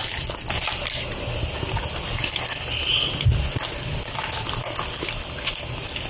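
Soft slime being kneaded and squished by hand, with irregular faint crackles and sticky clicks.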